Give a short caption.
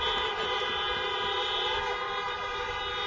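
Many car horns honking at once, long held tones at several pitches overlapping in a steady chorus: a drive-in rally crowd applauding with their horns.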